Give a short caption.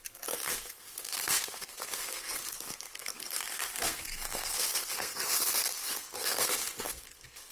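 Plastic bubble wrap crinkling and rustling as a box cutter slits it open and hands pull it apart, with scattered sharp crackles.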